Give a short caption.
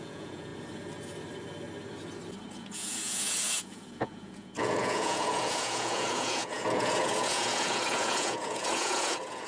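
Bench-grinder wire wheel scrubbing rust off a steel cleaver blade, the motor hum running under the scraping.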